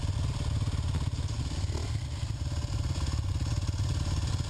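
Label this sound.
dirt bike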